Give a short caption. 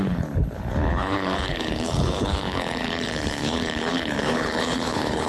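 Engine of an ARS 300 radio-controlled aerobatic plane revving up and down in repeated swells of pitch as it is flown through manoeuvres.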